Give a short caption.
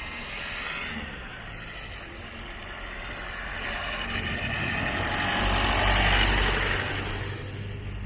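Rushing wind and motion noise on the microphone while travelling along a road.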